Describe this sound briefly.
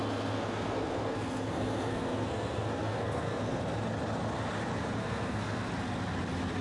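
Freight cars (covered hoppers and boxcars) rolling past close by: steel wheels running on the rails, steady and loud.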